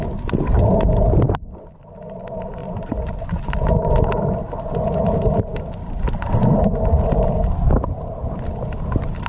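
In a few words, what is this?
underwater water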